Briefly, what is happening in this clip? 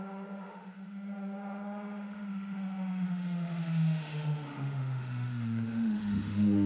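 Rally cars at speed.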